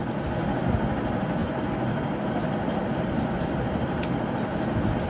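Steady background hum and noise, like a fan or distant machinery, with a few faint clicks.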